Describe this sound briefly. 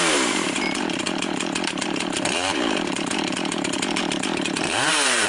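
Two-stroke chainsaw revving up and down again and again.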